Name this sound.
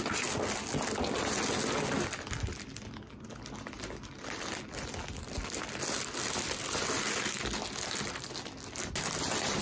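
packaging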